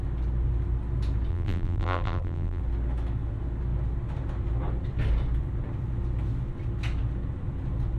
in a train near Hanau, Deutschland - drones and rattling things
in an ICE train from Berlin to Frankfurt, multiple things rattling and vibrating, engine drones. (Olympus LS5, EM172 binaurals)
21 January, 16:00